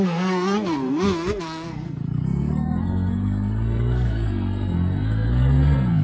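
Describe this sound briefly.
Several dirt bike engines revving hard, their pitch climbing and dropping again and again as riders work the throttle on a steep dirt hill.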